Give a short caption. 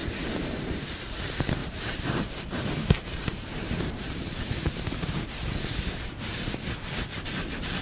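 Soft, close-up back-scratching sounds.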